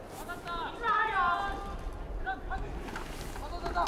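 Distant shouted voices on an open football field just before the snap: a few calls about a second in and a short one past the middle, over a steady low outdoor rumble.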